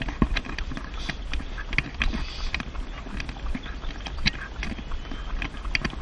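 A runner's footsteps slapping on a paved path, about three a second, mixed with the clicks and rattle of a Thule jogging stroller being pushed along, over a steady low rumble.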